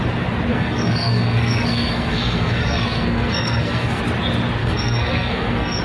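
Mother cat purring steadily while nursing newborn kittens, a low pulsing rumble. Brief faint high chirps come and go over it.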